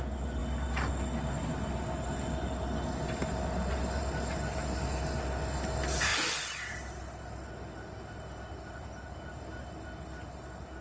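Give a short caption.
A slow freight train's diesel locomotives passing under power.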